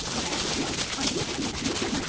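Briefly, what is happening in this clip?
Plastic food gloves crinkling and a bamboo sushi mat rustling and clicking as a gimbap roll is pressed and rolled by hand.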